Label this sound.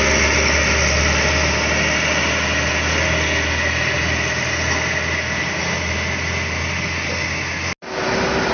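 truck engine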